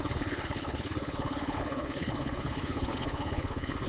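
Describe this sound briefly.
Single-cylinder four-stroke dirt bike engine running under load, its note rising and easing off repeatedly as the throttle opens and closes.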